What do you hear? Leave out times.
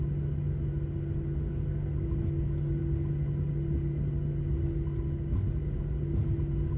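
Cabin noise of a Boeing 737-800 taxiing: its CFM56-7B engines running at idle, heard as a steady low hum with a rumble underneath.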